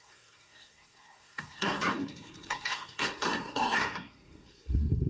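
A quick burst of chicken clucking mixed with clattering, from about one and a half seconds in to about three and a half seconds in, followed near the end by a short low rumble.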